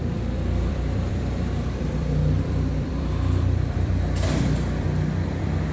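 Steady low machine hum. A short hiss comes about four seconds in.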